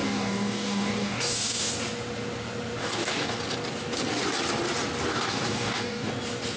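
Workshop noises over a steady low hum: a short hiss about a second in, then a few sharp clicks and knocks.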